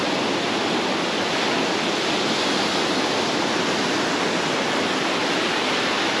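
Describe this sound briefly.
Steady rush of water, an even noise with only slight swells and no breaks.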